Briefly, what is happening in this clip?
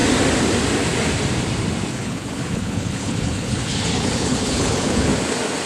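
Ocean surf breaking and washing up a sandy beach, the rush of water swelling and falling with each wave.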